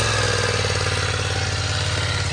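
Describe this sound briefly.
BMW F900R's 895 cc parallel-twin engine idling steadily.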